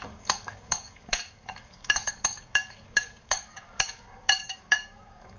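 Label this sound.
spoon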